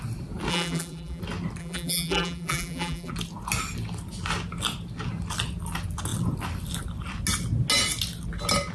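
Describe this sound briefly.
Close-miked eating of spaghetti and crusty garlic bread: chewing with wet mouth clicks and smacks and crunches of the toasted bread, in many short sounds through the whole stretch, a few of them louder.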